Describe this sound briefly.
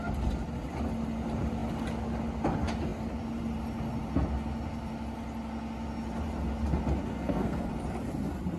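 McNeilus rear-loader garbage truck running while recycling carts are tipped and packed: steady engine drone with knocks and clanks of carts on the tipper, and rising hydraulic whines as the tippers lift.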